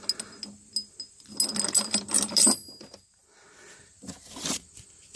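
Heavy studded steel tractor tire chains (Trygg SMT 8–11 mm) clinking and rattling as links are lifted and let fall back onto the pile, with the loudest clatter about two seconds in and a shorter rattle around four and a half seconds.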